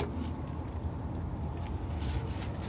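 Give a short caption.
Hand tools working a puller on a 4L60E transmission's front oil pump as the pump starts to shift.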